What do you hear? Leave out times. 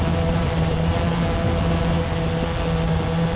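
Blade 350QX quadcopter's four brushless motors and propellers buzzing steadily in flight, recorded by the camera on board.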